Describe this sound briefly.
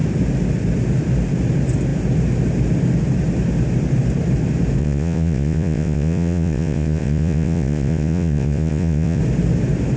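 Steady low drone of a jet airliner's engines and rushing air, heard inside the passenger cabin while climbing out after takeoff.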